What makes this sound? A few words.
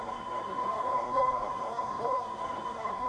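machine hum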